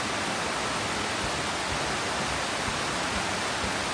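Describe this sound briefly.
Steady rush of Fukiware Falls, a wide curtain waterfall on the Katashina River, pouring over a rock ledge into its gorge.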